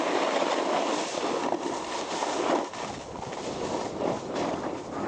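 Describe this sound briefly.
Snowboard sliding and carving down rough, hard-packed snow: a continuous scraping rumble broken by irregular rattling chatter.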